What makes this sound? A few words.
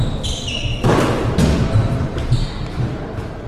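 squash ball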